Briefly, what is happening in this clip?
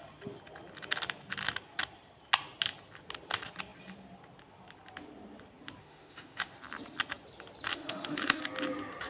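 Irregular plastic clicks and light rattles of a mini 3x3 Rubik's cube being turned by hand as its layers snap round. The cheap cube is stiff and turns with difficulty.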